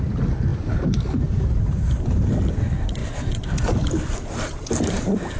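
Wind buffeting the microphone over water slapping against a boat hull, with a few short clicks and knocks scattered through it.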